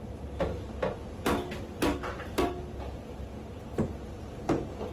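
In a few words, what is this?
kitchen utensils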